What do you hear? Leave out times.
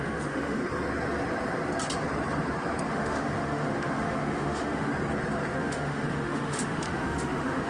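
Steady drone of an airliner's turbofan engines and airflow heard inside the passenger cabin in flight.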